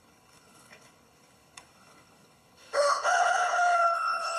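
A rooster crows once, starting about three seconds in and lasting about two seconds, with a slightly falling pitch.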